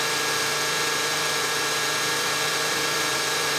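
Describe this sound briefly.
Bacharach injection pump test stand driving a VE rotary diesel injection pump, with the injectors spraying into the measuring graduates. The machine runs loud and steady.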